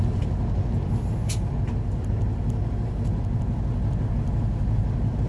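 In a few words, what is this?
truck engine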